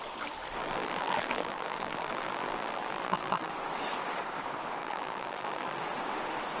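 Steady rushing of a flowing stream, picking up slightly after about a second, with a few brief ticks over it.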